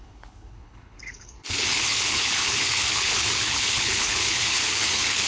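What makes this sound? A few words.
fountain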